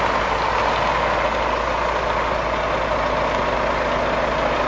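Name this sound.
truck engine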